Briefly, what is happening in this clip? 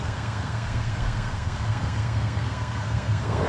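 Kitchen worktop handling sounds: scattered knocks and clatters of a mixing bowl and utensils, with hands rubbing and brushing as flour is spread over the worktop. A steady low hum sits underneath throughout.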